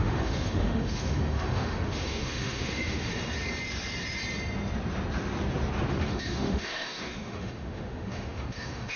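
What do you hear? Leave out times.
Loaded coal hopper cars of a long freight train rolling past close by: a steady heavy rumble of wheels on rail.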